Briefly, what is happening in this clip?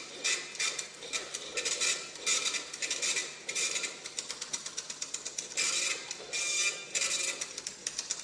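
Rapid, irregular clicking and rattling.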